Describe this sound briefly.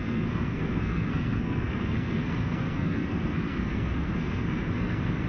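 Steady drone of a motor boat under way, a low engine rumble mixed with the rush of churned water from its wake.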